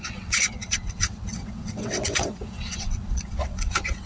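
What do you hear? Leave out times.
Irregular small clicks and taps of a plastic wiring connector, test-lead probes and jumper wires being handled and fitted at a car's fan relay, over a faint steady low hum.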